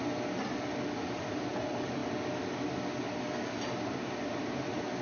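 A steady loud rushing noise in a home kitchen, with a few light scrapes of a metal ladle as stir-fried tomato and egg are pushed out of a wok into a glass dish.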